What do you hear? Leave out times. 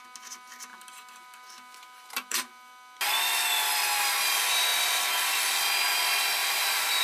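Festool Rotex RO 150 random-orbital sander running on the steel cleaver blade.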